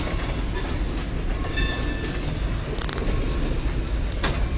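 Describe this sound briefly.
A cut of freight tank cars rolling slowly past, their wheels clicking and clanking over the rail joints over a steady low rumble.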